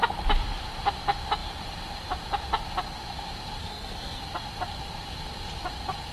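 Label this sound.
chicken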